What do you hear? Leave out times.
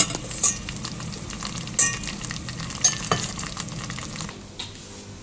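A wire whisk clinking and scraping against a stainless steel saucepan as chocolate pieces are whisked into a hot liquid to make a chocolate sauce.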